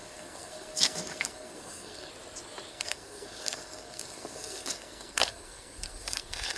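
Irregular sharp cracks and snaps of bark being peeled and torn from a woody stem, about a dozen in all, the loudest about a second in and a quick cluster near the end.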